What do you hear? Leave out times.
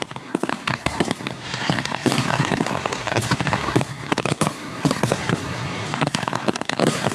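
Fireworks finale.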